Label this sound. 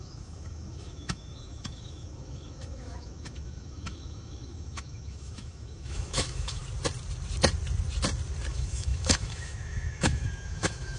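insect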